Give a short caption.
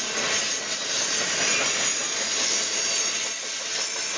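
Freight cars of a mixed freight train rolling past close by: steady wheel-on-rail rumble and rattle, with quick clicks as the wheels cross the rail joints and a high wheel squeal coming and going.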